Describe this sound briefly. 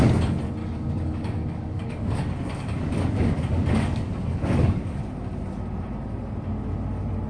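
MAZ-215 articulated city bus running, heard from inside the passenger cabin: a steady engine and drivetrain hum with a held whine that shifts pitch a few times.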